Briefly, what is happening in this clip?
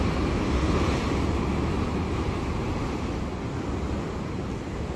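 Heavy ocean swell surging and breaking against a rock shelf, heard as a steady wash of surf with wind rumbling on the microphone.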